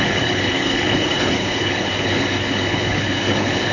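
Steady machinery drone from a bakery's revolving-deck bread oven: a low hum with a thin, steady high whine over it.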